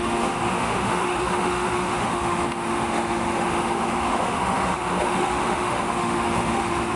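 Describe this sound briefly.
Small petrol engine of a hydraulic rescue-tool power unit running steadily at a constant speed, an even drone with no change.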